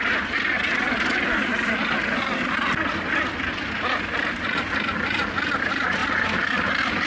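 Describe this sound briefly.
Gannet breeding colony: a dense chorus of many birds calling at once, a constant din of short, repeated calls that swells and eases but never stops.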